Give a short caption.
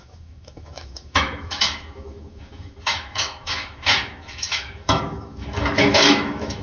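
Irregular metallic clinks and knocks of bolts, nuts and steel stays being hand-fitted to a wheelbarrow's pan and legs.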